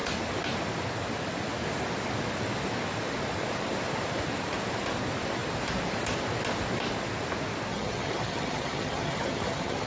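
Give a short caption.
Light hammer strikes.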